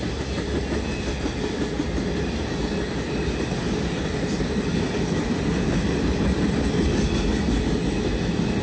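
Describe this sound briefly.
Norfolk Southern freight train's cars rolling past close by: a steady heavy rumble of steel wheels on rail.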